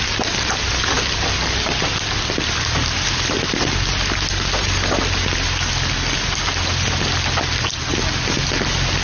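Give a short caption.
Steady rain, a constant hiss with many scattered individual drops ticking through it.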